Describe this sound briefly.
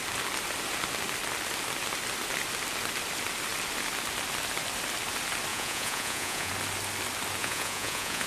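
Steady rain falling over a flooding river, an even hiss.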